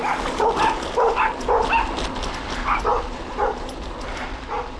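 A dog barking over and over in quick succession, about two to three barks a second, growing fainter, over a low wind rumble on the microphone.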